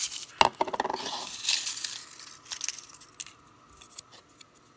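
Paper slips rustling as a hand stirs them in a bowl, with a single sharp knock about half a second in. The rustling dies away after about two seconds, leaving a few faint handling clicks.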